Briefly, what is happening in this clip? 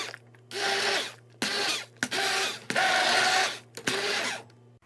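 Immersion blender run in about six short bursts in a pot of thin liquid, puréeing banana into it, its motor whine mixed with churning liquid.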